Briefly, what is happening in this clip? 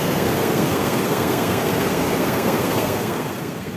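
Turbulent water rushing steadily down a small canal carrying water released from the dam.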